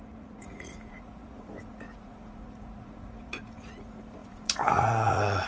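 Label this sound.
person drinking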